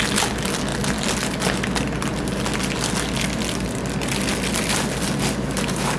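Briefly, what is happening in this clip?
Brown paper wrapping crinkling and rustling as a large sub sandwich is unwrapped by hand, over the steady hum of an air fryer running.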